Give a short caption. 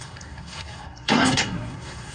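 Cordless power tool run in quick short bursts, loosening bolts.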